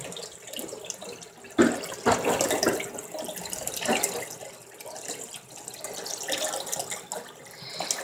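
Kitchen tap running into a sink full of dishes, with a few short knocks about one and a half and three and a half seconds in.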